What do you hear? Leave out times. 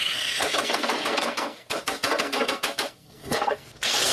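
Angle grinder cutting into the steel of a mower deck shroud to remove old welds, running steadily with a harsh grinding noise.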